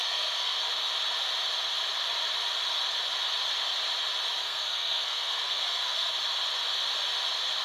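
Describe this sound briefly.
Steady static hiss from an RCI-2950 radio transceiver's speaker, received on 27.185 MHz (CB channel 19) with the squelch open and no voice coming through.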